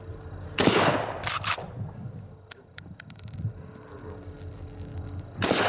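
Schmidt-Rubin Model 1889 rifle firing two shots about five seconds apart, each a sudden crack with a ringing tail and a second, shorter burst under a second after it. Light clicks come between the shots.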